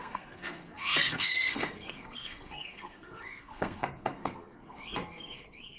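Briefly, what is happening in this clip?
Harsh parrot squawks.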